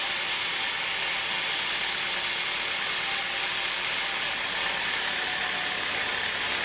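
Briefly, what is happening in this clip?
Sawmill band saw ripping lengthwise through a hardwood log on a rail-mounted carriage: a steady, unbroken cutting noise over the machine's running drive.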